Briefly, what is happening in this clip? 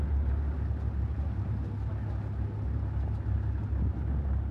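Vehicle driving along a rough dirt track: a steady low engine rumble with tyre and road noise.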